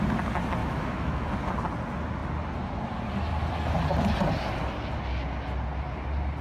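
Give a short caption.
Road traffic on a city street: cars passing.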